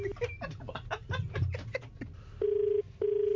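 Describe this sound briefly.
Telephone ringback tone heard over the phone line as an outgoing call rings.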